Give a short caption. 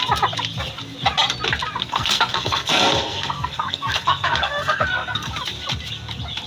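Shamo gamecocks fighting: chickens clucking throughout.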